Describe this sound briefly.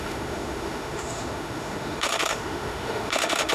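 Canon 77D DSLR shutter firing in four short bursts of rapid clicks, continuous shooting.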